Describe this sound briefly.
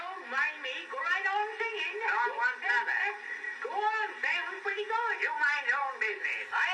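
Men's voices in a rustic comedy dialogue, talking with snickering laughter, played from an early acoustic phonograph record: a thin, narrow sound with no bass.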